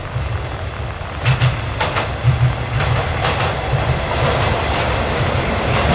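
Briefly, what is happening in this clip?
Nishitetsu 8000 series electric train approaching and passing, its wheels clacking in a rhythm over the rail joints.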